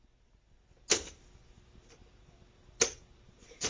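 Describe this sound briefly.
Toddler's plastic pop-up whack-a-mole toy being hit by hand.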